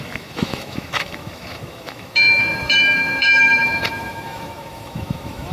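A metal bell struck three times, about half a second apart, each strike ringing with a clear, several-toned ring that fades away over a couple of seconds.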